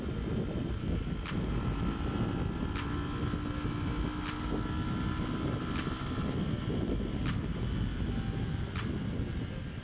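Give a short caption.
Wind rushing over a motorcycle-mounted action camera while riding at speed, with the engine of a Yamaha R15 V2 single-cylinder sport bike running underneath.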